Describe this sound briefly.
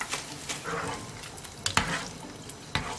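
Hot oil sizzling as battered chicken skins, done with their first fry, are lifted out with a wire mesh strainer; the sizzle fades gradually as the pan empties.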